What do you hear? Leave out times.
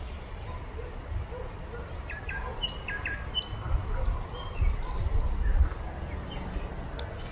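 Several songbirds calling and singing at once: scattered chirps, short trills and quick series of notes, over a steady low rumble.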